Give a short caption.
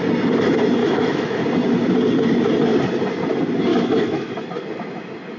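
A train passing on the line, its wheels clattering over the track.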